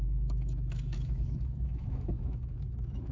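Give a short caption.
A vehicle driving along a rough dirt trail: a steady low rumble from the engine and tyres, with scattered knocks and rattles as it goes over bumps.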